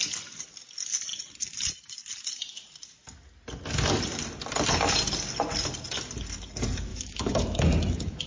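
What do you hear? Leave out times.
Clicks, knocks and rustles of handling around a door.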